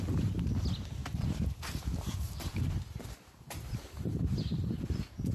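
Footsteps on dirt and straw, an uneven run of low thuds, with rumbling on the microphone as the phone is carried.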